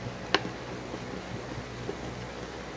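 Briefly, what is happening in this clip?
Metal spoon stirring noodles in broth in a stainless steel pot, knocking against the pot a few times in sharp clicks.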